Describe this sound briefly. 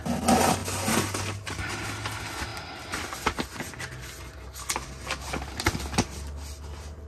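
Packaging being handled.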